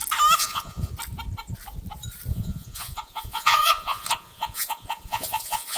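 A hen's cackle, the kind given after laying an egg: runs of quick clucks broken by two loud drawn-out squawks, about half a second and nearly four seconds in, then a steady string of clucks about three a second.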